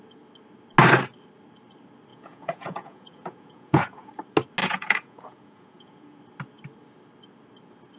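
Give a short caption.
Small objects, a battery among them, dropped one at a time into an empty hollow plastic bin, each landing with a sharp knock or clatter.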